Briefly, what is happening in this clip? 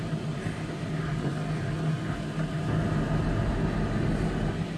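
Cabin noise of an old Ford Explorer 4x4 driving on a snow-covered, unplowed road: a steady engine hum over a low rumble of its mud tyres and the road.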